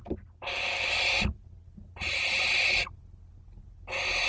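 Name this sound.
barn owl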